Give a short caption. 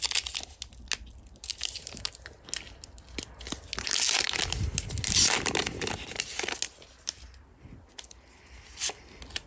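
A foil Pokémon booster pack wrapper being torn open, crinkling as it is handled.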